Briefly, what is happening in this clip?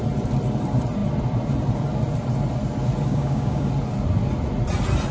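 A steady low rumble runs throughout, with a few brief metallic scrapes and clicks as a metal spatula and tongs lift burgers off the pellet grill's grates.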